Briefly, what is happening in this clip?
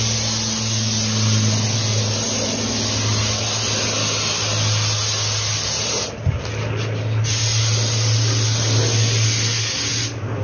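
Aerosol can of spray adhesive hissing in long, steady sprays onto foam insulation.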